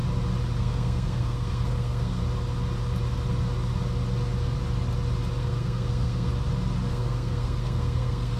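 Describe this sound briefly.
Steady low mechanical hum with a faint higher tone above it, unchanging in level.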